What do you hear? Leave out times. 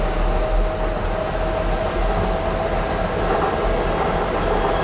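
Docklands Light Railway train running along its track, heard from inside the car.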